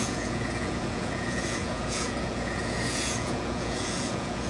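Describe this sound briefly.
Hose-fed steam iron pressing a suit jacket panel.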